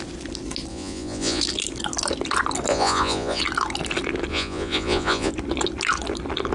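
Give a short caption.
Close-miked eating: a run of sharp crunching bites and chewing on jelly, a coated ice cream bar and a pink candy, with wet mouth sounds between the bites. It comes in separate edited sections, one per food.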